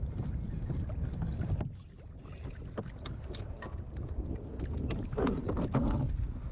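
Wind buffeting the microphone over water slapping and sloshing against a kayak hull, with scattered small splashes and knocks.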